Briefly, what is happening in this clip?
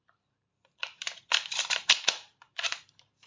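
Shotgun shells being loaded by hand into a pump-action shotgun's tube magazine.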